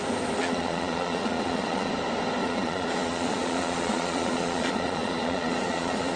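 Airbrush spraying paint at high pressure, about 25 psi, with the trigger held fully down for air: a steady hiss of air with no break.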